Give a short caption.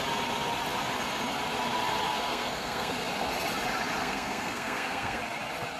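Cologne Stadtbahn light-rail train passing close by, its wheels rumbling on the rails.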